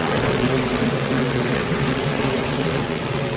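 Race car engine running steadily under a wash of noise, holding a fairly even pitch.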